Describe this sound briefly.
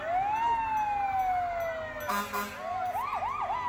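Fire engine siren wailing, repeatedly rising quickly in pitch and falling away slowly, with more than one siren overlapping.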